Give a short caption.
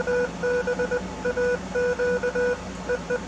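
Morse code (CW) tones at one steady mid pitch over radio hiss, keyed on and off in dots and dashes during a 20-meter ham radio contact.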